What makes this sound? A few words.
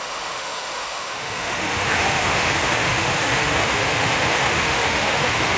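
stream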